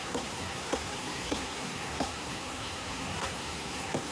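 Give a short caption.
A machete chopping into a palm trunk.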